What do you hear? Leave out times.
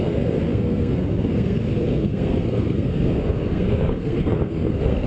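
Steady rumbling wind noise on a body-worn camera's microphone as a cross-country skier glides fast along the track, mixed with the skis running in the grooves.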